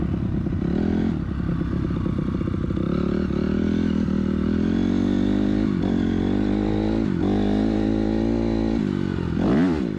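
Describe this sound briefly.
Motocross dirt bike engine running hard.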